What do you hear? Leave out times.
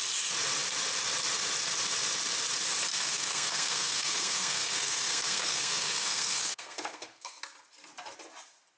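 Steaks sizzling steadily in a hot frying pan on a gas hob.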